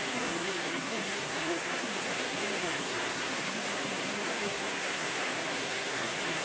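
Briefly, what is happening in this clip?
Torrential cloudburst rain pouring down in a steady, even hiss.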